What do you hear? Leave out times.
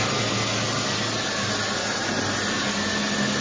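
Steady hiss of water spraying from a dog-wash tub's shower hose.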